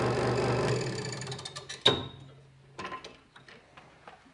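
Hegner Multicut 2S scroll saw running, then switched off about a second in and winding down to a stop. A single sharp click follows about two seconds in, then faint scattered handling clicks.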